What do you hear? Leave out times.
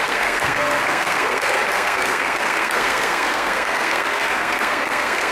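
Audience applauding, steady and sustained.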